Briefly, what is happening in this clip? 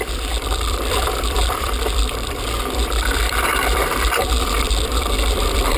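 Mountain bike ridden over a rough stony and gravel track, its tyres crunching and frame and parts rattling with frequent sharp knocks, under heavy wind rumble on the helmet or bar-mounted camera's microphone.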